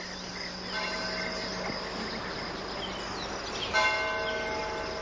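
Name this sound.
church bell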